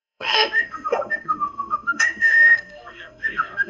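Parrot whistling a string of short notes that slide up and down, with one longer held note about two seconds in; it opens with a brief raspy call.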